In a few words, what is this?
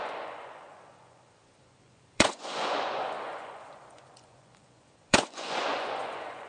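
pistol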